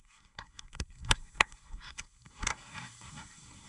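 A run of sharp knocks and bumps on a plastic sit-on-top kayak as it is handled at the water's edge, about half a dozen in the first three seconds, one of them with a short hollow ring.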